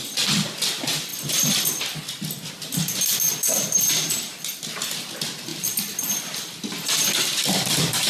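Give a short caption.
Several Yorkshire terriers scampering on a laminate floor, their claws clicking and scrabbling in quick, irregular runs, with occasional dog whines.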